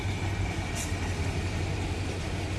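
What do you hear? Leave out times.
Diesel locomotive passing close by.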